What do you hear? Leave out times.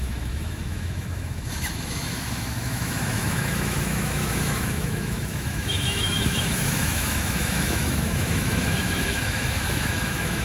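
Motorcycle engine running under way.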